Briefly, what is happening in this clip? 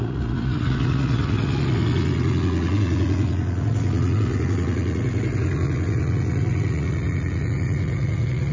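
Dodge Charger's V8 cold start.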